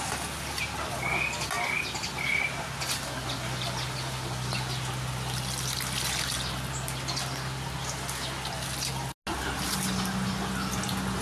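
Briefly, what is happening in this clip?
Hands squeezing and kneading wet grated coconut in a steel bowl, with water poured in and liquid sloshing and trickling, as coconut milk is pressed out.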